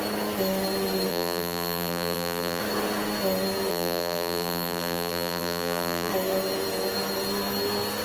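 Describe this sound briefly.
Eureka PowerSpeed upright bagless vacuum cleaner running on carpet, pushed back and forth.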